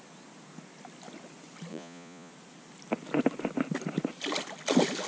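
Water splashing in a quick, irregular run of splashes that starts about two and a half seconds in and is loudest near the end, as a hooked carp thrashes at the surface while it is brought to the landing net.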